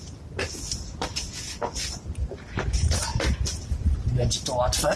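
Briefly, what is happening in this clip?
Clothing rustling, with scrapes and knocks against wooden beams, as a person squeezes through a narrow gap, and low thumps of the camera being bumped.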